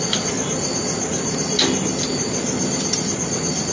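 Insects chirping steadily in a high, rapidly pulsing trill, with a few short sharp clicks, the loudest a little under two seconds in.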